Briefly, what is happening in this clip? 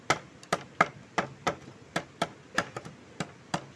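Machete blade chopping into green bamboo over and over, knocking out the node walls inside a split culm.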